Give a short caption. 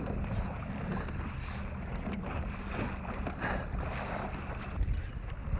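Wind buffeting the microphone and water rushing and slapping along the hull of a small sailing dinghy under way in strong wind, with scattered small knocks.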